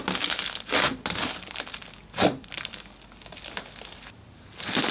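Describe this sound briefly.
Pink butter slime, a clay-based butter layer, being poked, pressed and stretched by hand: a dense run of crackling, popping clicks from the textured slime.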